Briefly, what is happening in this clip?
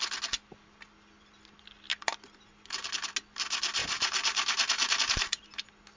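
Hand-pulled string food chopper, its cord pulled to spin the blades through tomatoes, with a rapid clicking ratchet. There are two runs of pulling.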